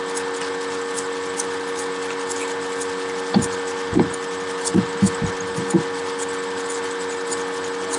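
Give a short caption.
Steady electrical hum made of a few held tones.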